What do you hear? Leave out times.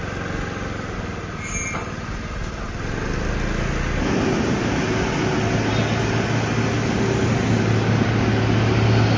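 Heavy diesel trucks driving past close by, engine and road noise steady.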